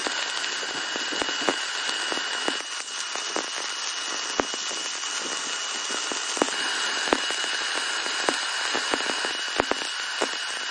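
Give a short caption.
Stick (MMA) welding arc run from a Migatronic Focus 161 DC inverter: a steady hissing crackle with scattered sharp pops of spatter and a thin steady high whistle underneath.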